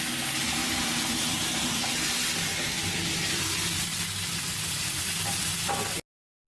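Diced chicken breast sizzling steadily as it fries in a pan, broken by a brief gap near the end.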